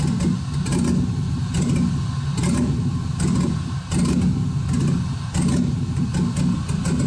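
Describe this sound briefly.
A 5.3-litre LS V8 engine running on the stand, without its O2 sensor and mass airflow sensor connected.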